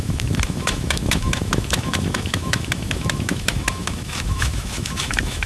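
Log campfire crackling: many sharp, irregular pops over a low steady rumble of the burning wood. A faint short high note repeats about every half second behind it.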